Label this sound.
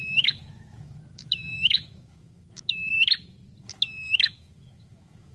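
tailorbird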